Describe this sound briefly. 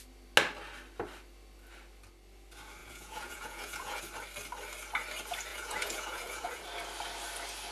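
Coconut milk poured in a thin stream into a stainless steel pot.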